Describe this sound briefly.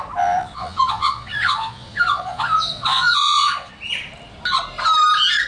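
Australian magpies singing, carolling and warbling. A run of rich notes that glide up and down.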